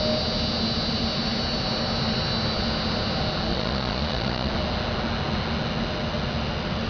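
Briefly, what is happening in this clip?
Steady low rumble of vehicle traffic, with a continuous high-pitched drone of night insects calling above it.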